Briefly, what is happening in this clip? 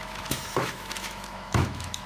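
Semi-automatic coffee valve applicator machine at work.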